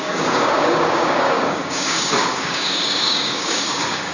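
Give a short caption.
Automatic pallet-type textile printing machine running.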